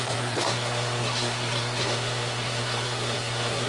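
Steady low hum under a faint even hiss, with a few faint clicks in the first second.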